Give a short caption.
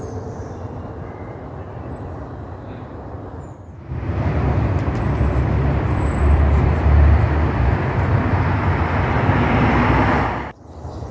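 Outdoor ambience.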